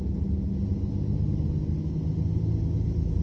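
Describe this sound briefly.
Mercedes-Benz Citaro O530 bus's diesel engine running with a low rumble.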